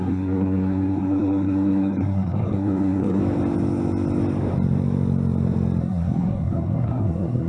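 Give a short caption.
Motorcycle engine running under way, heard from the rider's seat, with a steady hum over road noise.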